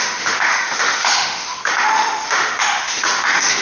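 Table tennis rally: the celluloid ball clicking sharply off the rubber paddles and bouncing on the table, a few quick clicks every second.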